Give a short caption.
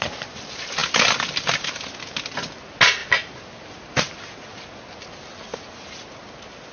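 Dry grass or straw rustling in two short bursts while it is handled inside a bamboo-walled pit, with several scattered sharp knocks.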